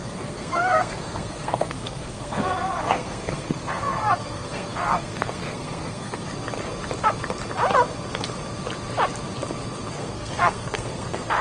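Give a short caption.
Newborn dachshund puppy crying with high, wavering squeals while its mother licks it clean.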